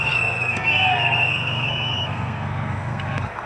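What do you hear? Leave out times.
Spectators' voices along the sideline of a youth football field.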